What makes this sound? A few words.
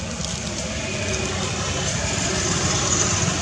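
background rumble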